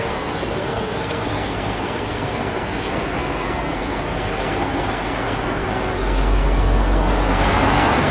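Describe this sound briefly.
Ballast train pulling away into the distance, a steady rumble of wheels on track.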